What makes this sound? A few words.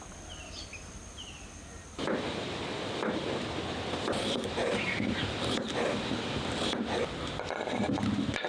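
knife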